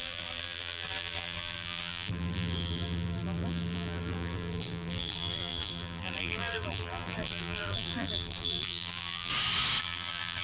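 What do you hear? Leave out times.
Handheld electric angle grinder cutting metal, a hard hiss over a whining motor whose pitch sags and recovers as the disc bites and eases. It runs in several passes.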